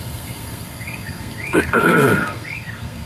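A man clears his throat once, about one and a half seconds in, against quiet outdoor background with a few short bird chirps around it.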